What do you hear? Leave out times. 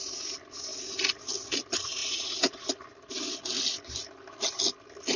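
Homemade electric coconut grater, driven by a reused washing-machine motor, shredding a coconut half: a rasping scrape with each push of the flesh against the spinning grater, over a steady motor hum.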